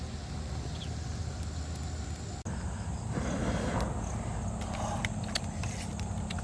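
Rustling and a few short, sharp knocks of sticks of firewood being handled at a small wood fire, over a faint steady background noise.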